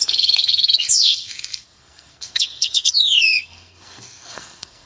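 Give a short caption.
European goldfinch singing.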